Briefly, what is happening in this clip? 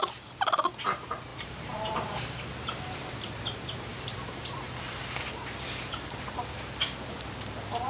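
Broody hen growling and clucking in a series of low throaty calls, some breaking into rapid pulses.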